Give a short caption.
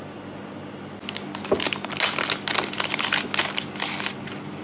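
Thin clear plastic photocard sleeves and their packet crinkling and rustling in the hands as a photocard is slipped into a sleeve.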